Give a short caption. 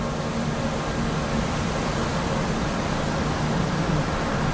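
Steady rushing wind noise, growing slightly louder.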